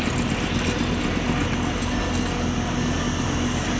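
Steady low drone of a river cargo barge's diesel engine running as the barge passes close by, with a held hum under it.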